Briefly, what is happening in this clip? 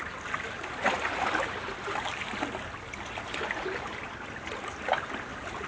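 Water splashing and trickling from sprint kayak paddle strokes, a steady wash of small irregular splashes with a few sharper ones now and then.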